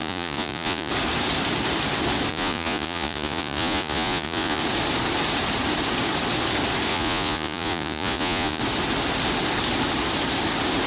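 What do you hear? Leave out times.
Steady heavy rain drumming on a corrugated roof and falling on a flooded rice paddy, with water pouring off the roof's edge.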